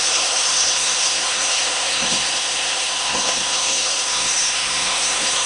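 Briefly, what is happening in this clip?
Steady high hiss with a faint thin whine underneath.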